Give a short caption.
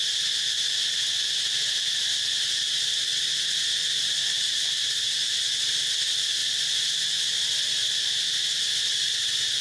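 A steady, high-pitched insect chorus that holds one level without a break.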